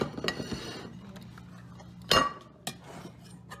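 Stainless steel steamer pots and dishes being handled and set down on a kitchen counter: scattered light clinks and scrapes, with one louder metallic clank a little past halfway.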